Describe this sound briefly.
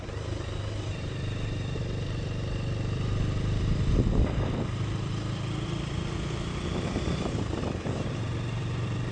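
Motorcycle engine running while riding, heard from the rider's seat. It holds a steady note, with tyre and wind noise, and dips and picks up again a few times along the way.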